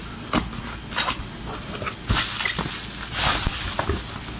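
Cardboard box and bubble-wrap packing being handled during unboxing: irregular clicks, knocks and scrapes, with two longer plastic crinkles around the middle.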